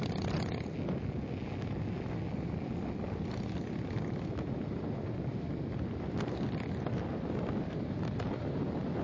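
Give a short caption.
Heavy wind noise buffeting the microphone of a motorcycle moving at highway speed, a steady low rumble mixed with engine and road noise, with brief crackles of wind hitting the mic throughout.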